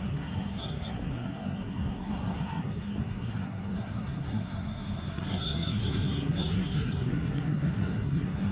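Steady low outdoor rumble of the kind that traffic makes, with faint short high chirps scattered over it; it gets louder about five seconds in.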